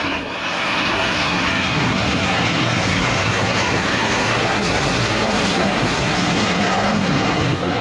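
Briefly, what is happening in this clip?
Jet engines of a Boeing 737 at takeoff power, heard across the runway.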